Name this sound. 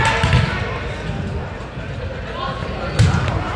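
volleyball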